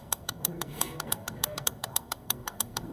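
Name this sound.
meter button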